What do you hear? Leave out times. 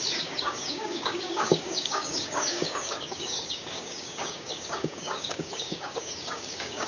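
Close-miked eating sounds: wet chewing and lip smacking as a person eats rice and pork curry by hand, a dense run of short clicky mouth noises.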